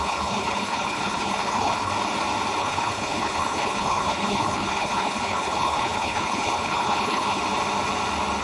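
GoSystem Fine-Tech handheld gas torch burning steadily with a continuous hissing rush as it melts silver scrap in a crucible. A low steady hum runs under it and stops near the end.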